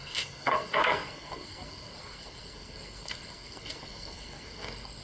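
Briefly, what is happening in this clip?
Hammer blows on timber, knocking together the joints of a wooden bed frame.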